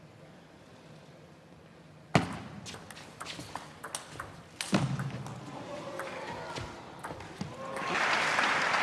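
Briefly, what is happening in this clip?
Table tennis rally: the ball clicks off bats and table.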